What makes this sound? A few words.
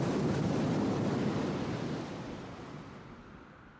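ambient noise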